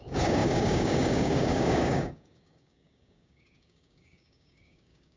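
Hot-air balloon propane burner firing in a single blast of about two seconds, loud and steady, starting and stopping sharply.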